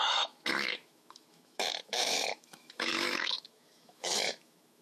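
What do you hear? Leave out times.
A baby making a string of short, breathy, raspy goofy noises with his mouth.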